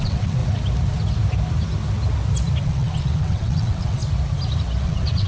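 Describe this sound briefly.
Steady low rumble of wind on the microphone.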